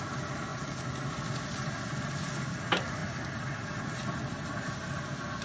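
Steaks sizzling on a grill over glowing coals, under a steady low mechanical hum, with one sharp pop about three seconds in.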